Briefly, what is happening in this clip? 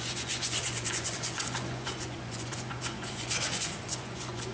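Bristle paintbrush scrubbing paint onto a rough cast-concrete statue in quick back-and-forth strokes. The strokes come in bursts of several scratchy swipes with short pauses between.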